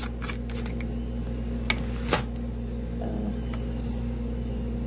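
Barbecue sauce being squeezed from a bottle over chicken: a few short clicks and taps, the sharpest about two seconds in, over a steady low hum.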